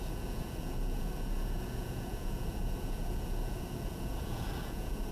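Steady low rumble of background room noise, with no distinct strokes, taps or knocks.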